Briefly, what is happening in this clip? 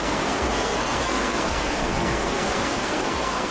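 Canal lock filling: water rushing in through the open paddles as a steady rushing noise, with an uneven low rumble underneath.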